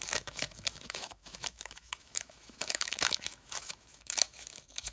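Foil-lined Pokémon trading card booster pack wrapper being torn open and crinkled by hand: irregular crackling and rustling throughout.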